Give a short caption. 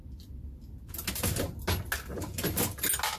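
Dillon Square Deal reloading press being cycled.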